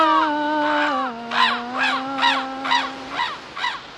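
A corvid cawing in a quick run of short, arched calls, about two a second, over a voice humming a held note. The hummed note drops in pitch about a second in and stops shortly before the calls end.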